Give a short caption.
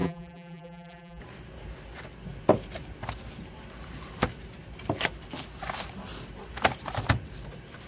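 Clear plastic shrink-wrap being torn and peeled off a Blu-ray box set, crinkling in irregular bursts, with sharp clicks and taps as the box is handled.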